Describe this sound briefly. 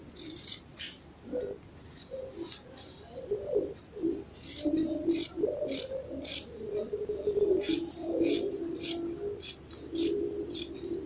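Large tailor's shears snipping quietly through blouse fabric.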